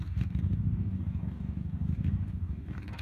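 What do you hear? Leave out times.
Nissan 240SX's KA24DE four-cylinder on individual throttle bodies revving up and down again and again as the car drifts on snow.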